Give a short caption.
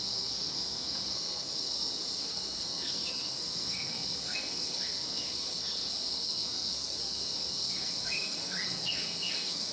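Tropical rainforest ambience: a steady high-pitched insect chorus, with short, clustered bird chirps that sweep downward now and then.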